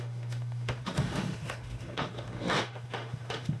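Light clicks and clinks of a USB cable's metal plug and cord being handled and knocked against the desk and laptop, scattered irregularly, over a steady low hum.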